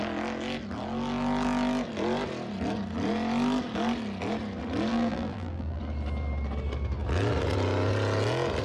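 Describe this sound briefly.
Mega truck's engine revving hard, its pitch climbing and falling again and again as it is pushed through mud and over obstacles. The sound jumps abruptly several times as separate clips are joined.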